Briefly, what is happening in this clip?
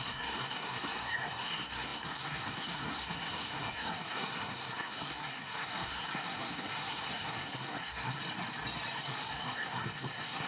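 Loud, dense wall of amplified noise from a live experimental sound act built on washing-up.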